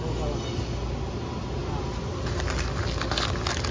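Plastic bags of dried lentils crinkling as they are handled on a shelf, beginning about halfway through, over a steady low background hum.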